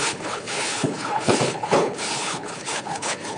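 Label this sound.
rasp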